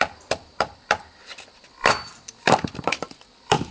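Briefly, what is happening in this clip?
Axe splitting a firewood log on a chopping block: a series of sharp wooden knocks and cracks at irregular intervals, some in quick pairs.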